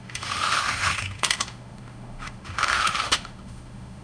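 3D-printed plastic drawers sliding in and out of their shelf twice, each slide a short rasp of plastic on plastic, with sharp clicks and knocks as the drawers hit home.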